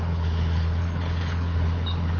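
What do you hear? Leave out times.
Crawler bulldozer's diesel engine running steadily with a low, even hum as it pushes brush and soil.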